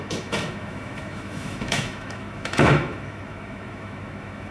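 Light clicks and knocks from handling a Nitecore plastic battery charger and plugging in its cable on a wooden desk, with one louder knock near the middle.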